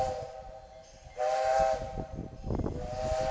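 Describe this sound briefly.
Flagg Coal 75, a saddle-tank steam locomotive, blows its chord-like steam whistle in the grade-crossing pattern: long, long, short, long.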